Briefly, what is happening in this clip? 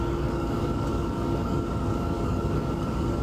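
Steady aircraft engine drone heard inside the cabin: a constant low rumble with several steady whining tones, unchanging throughout.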